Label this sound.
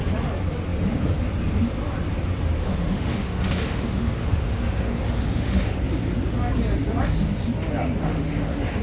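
bus engine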